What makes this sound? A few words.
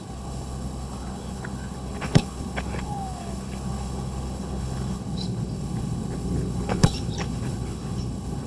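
football kick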